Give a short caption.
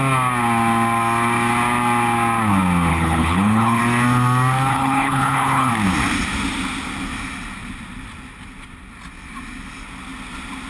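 Electric motor and propeller of an FPVRaptor model plane, recorded by the onboard camera, whining at a pitch that rises and falls with the throttle.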